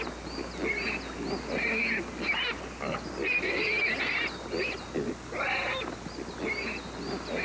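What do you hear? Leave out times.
Japanese wild boar piglets squealing: many short, high-pitched squeals overlapping and following one another in quick succession.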